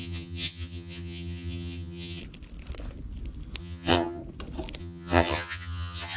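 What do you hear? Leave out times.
Small wood fire crackling in a sheet-metal camp stove, with steady sharp snaps, and footsteps rustling on dry twigs and moss.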